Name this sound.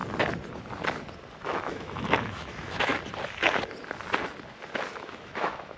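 footsteps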